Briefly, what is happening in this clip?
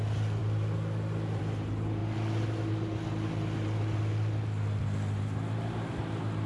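Sea-Doo jet ski engine running steadily at speed, with water spray and wind rushing past.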